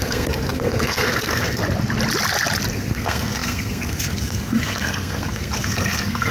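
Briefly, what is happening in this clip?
Water splashing and sloshing as a person wades and works a gill net by hand in knee-deep water, with a few sharp knocks.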